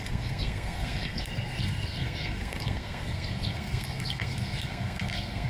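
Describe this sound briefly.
Small scattered clicks of boiled duck eggshell being cracked and peeled by hand.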